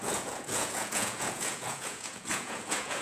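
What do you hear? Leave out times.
Bread knife sawing through the crisp crust of a freshly baked no-knead loaf.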